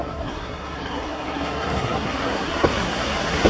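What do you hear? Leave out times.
Northern Class 150 Sprinter diesel multiple units pulling past along the platform.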